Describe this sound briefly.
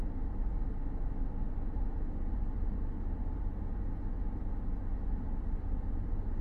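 Steady low rumble of a car's engine and tyre noise while driving, heard from inside the cabin.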